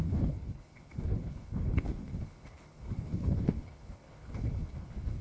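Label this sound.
wind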